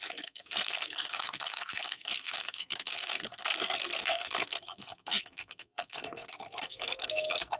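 Baseball trading cards being flipped through by hand: a rapid, irregular run of light clicks and slides as the cards are moved one behind another in the stack.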